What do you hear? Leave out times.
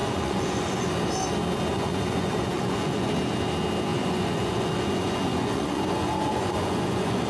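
Steady low mechanical drone with one constant hum tone, unchanging in level.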